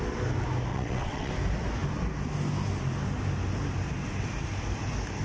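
City street traffic: nearby vehicle engines running with a steady low hum over road noise.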